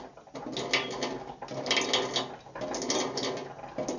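Metal spoon clinking against a dish, spoonful after spoonful, as cold water is measured out by the spoon for gelatine; a cluster of clinks comes roughly once a second.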